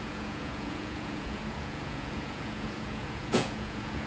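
Steady room noise with a faint low hum, broken by one short, sharp click or snap about three and a half seconds in.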